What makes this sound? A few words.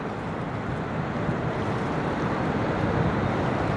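wind and waves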